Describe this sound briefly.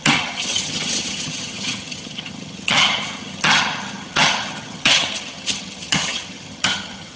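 An axe chopping wood: a run of sharp blows.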